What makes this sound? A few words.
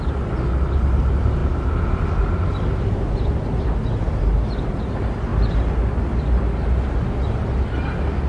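pool water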